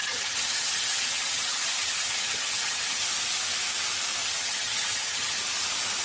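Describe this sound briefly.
Shrimp, onion and spice masala sizzling steadily in an oiled wok as it is fried down.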